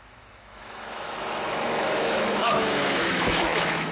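A road vehicle rushing past: its engine noise swells over a couple of seconds, peaks, and then fades away.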